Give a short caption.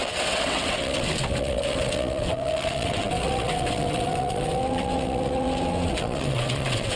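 Rally car at full stage pace on gravel, heard from inside the cabin: the engine revs rise and fall as it accelerates and shifts through the gears, over a steady rush of tyre and gravel noise.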